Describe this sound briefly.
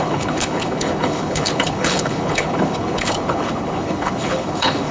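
Small metallic clicks and taps as the bolts of a Mercedes-Benz E350's rear brake caliper bracket are threaded in by hand.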